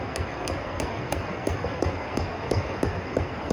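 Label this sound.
tent stake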